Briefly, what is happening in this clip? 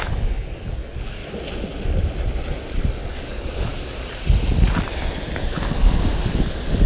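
Wind buffeting the microphone in uneven gusts, a low rumbling roar. A few faint, light clicks sound over it.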